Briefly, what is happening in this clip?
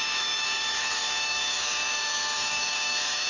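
Reeder 2"x72" belt grinder, driven by a 2 hp Hallmark AC motor through a KBAC variable-frequency drive, running steadily at full speed: a constant whir and hiss with a steady high whine. At this speed it still vibrates somewhat, which the owner thinks is an unbalanced motor or possibly the VFD.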